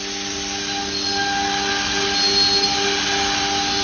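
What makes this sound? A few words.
CNC router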